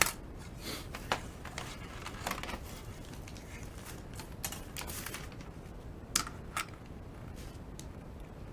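Paper rustling and a hand brushing over a drawing sheet, with scattered small clicks as drawing tools are handled; the sharpest click comes just after the start and two more close together about six seconds in.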